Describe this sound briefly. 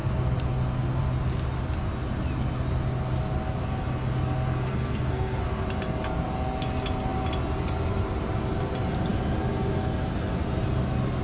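Rollback tow truck running steadily with a low hum while a car is drawn up onto its tilted bed and strapped down, with scattered metal clanks and knocks.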